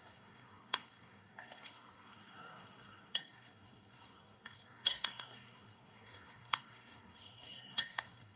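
A metal spoon stirring a wet mash of roasted eggplant, onion and herbs in a glass bowl: soft squelching, with several sharp clinks of the spoon against the glass, the loudest a little past the middle.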